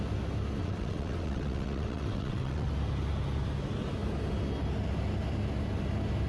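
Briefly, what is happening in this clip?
Helicopter engine and rotor noise: a steady, unchanging drone, strongest in the low range.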